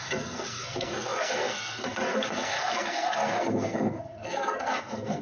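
A spoon stirring and scraping through onion-tomato masala in a steel pot, with the masala sizzling in hot oil after a splash of water has been added to help it fry. The stirring strokes are irregular, busiest in the middle, and thin out near the end.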